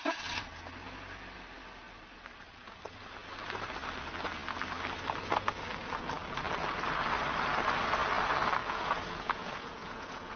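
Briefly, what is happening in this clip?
Sonalika DI 47 RX tractor's diesel engine running steadily as it pulls a trailer past on the road, swelling louder as it passes.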